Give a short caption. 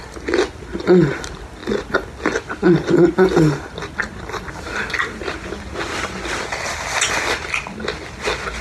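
Close-up chewing of raw cucumber: crisp, wet crunching and mouth sounds in a rapid, irregular run.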